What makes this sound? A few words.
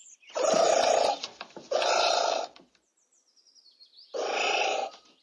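animal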